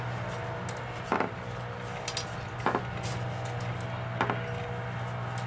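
Steady drone of a road-work engine running, with three sharp knocks about a second and a half apart.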